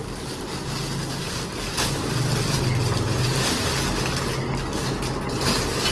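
Low steady hum with a faint crackle of plastic bags being handled as rice is taken from them.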